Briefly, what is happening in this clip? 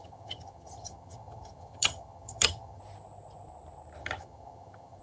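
Glossy slime being squeezed and stretched by hand, giving a few sharp pops and crackles.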